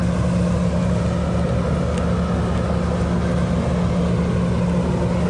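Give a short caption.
Large car ferry's engines running steadily: a deep, even hum with a fast, regular low throb underneath.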